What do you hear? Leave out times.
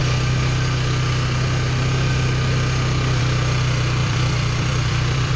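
ATV engine running under way.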